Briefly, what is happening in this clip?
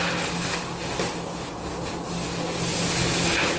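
New yellow car sponges full of soapy lather being squeezed and wrung by hand over a sink of water, giving several swells of wet, hissing noise.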